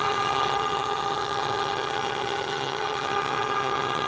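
A steady electrical hum made of several even, unchanging pitched tones.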